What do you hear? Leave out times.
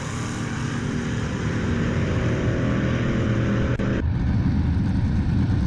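Drag-race car engines running at the strip, revving up and down several times with steady running between.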